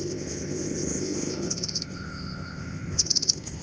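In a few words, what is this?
sunbird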